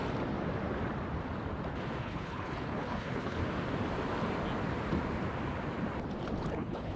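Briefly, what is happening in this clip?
Water washing and lapping against a paddled sea kayak's hull, with wind on the microphone.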